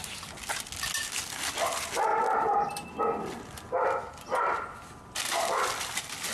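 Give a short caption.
A dog barking repeatedly in short, irregular barks, with a few sharp clicks among them.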